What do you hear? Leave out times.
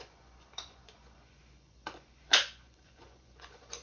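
Sharp plastic clicks and knocks from a Pyle PMB591 megaphone's handle and battery compartment as the lid is shut and the grip is worked.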